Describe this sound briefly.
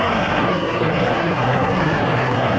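A heavy engine running steadily and loud.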